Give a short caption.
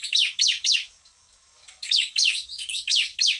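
Bar-winged prinia (ciblek) singing hard in rapid-fire bursts.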